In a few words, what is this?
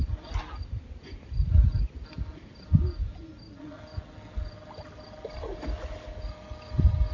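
wind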